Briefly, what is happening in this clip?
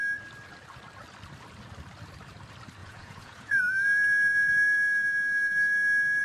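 Snakehead-fish lure whistle.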